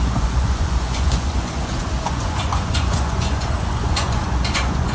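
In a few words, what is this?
construction work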